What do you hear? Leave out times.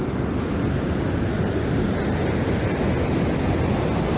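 Ocean surf washing up onto a sandy beach: a steady rush of breaking waves and foam.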